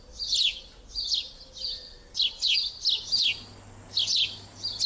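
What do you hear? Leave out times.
Small birds chirping.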